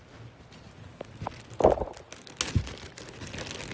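Plastic zip-top bag crinkling as it is handled, with a few sharp crackles from about halfway through.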